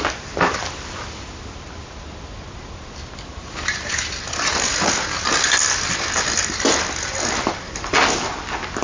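Footsteps crunching on a gravel and sawdust floor. From about three and a half seconds in comes a few-second stretch of scratchy noise as a pen is drawn along a rough timber beam to mark a cut line, with a couple of sharp clicks near the end.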